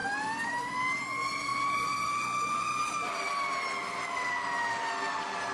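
Fire apparatus's mechanical siren (Federal Q) on a response: it winds up quickly to a high wail in the first second or so, holds, then a little past halfway begins a slow, falling coast-down.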